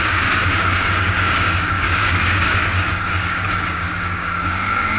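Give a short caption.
Suzuki GZ 250 single-cylinder motorcycle engine running under way, with wind noise over the helmet or bike camera.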